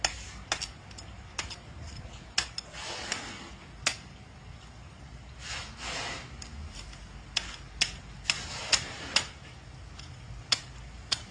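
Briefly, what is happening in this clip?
Large knife working at monkfish skin and flesh: a string of sharp, irregular clicks and knocks from the blade, with a few longer rasping scrapes between them.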